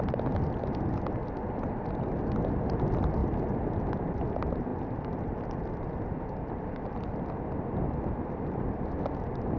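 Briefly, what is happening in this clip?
Steady rumble of a car driving on a snow-covered road through a blizzard, with wind.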